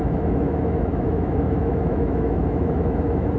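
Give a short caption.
Steady cabin drone of an Airbus A320neo in flight: the CFM LEAP-1A turbofans and the airflow over the fuselage, heard loud from a seat over the wing.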